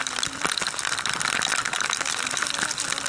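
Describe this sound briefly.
Rain striking the camera and its microphone on a moving motorcycle.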